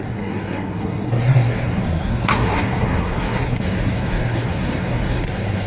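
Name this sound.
knife chopping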